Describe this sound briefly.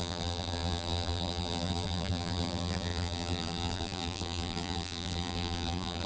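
Two cats eating dry kibble from a bowl: scattered small crunches and clicks of chewing over a steady outdoor background hum.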